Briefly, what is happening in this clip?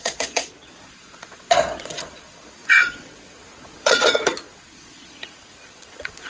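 Eating sounds at a meal: utensils clicking and scraping on a plate in short separate strokes.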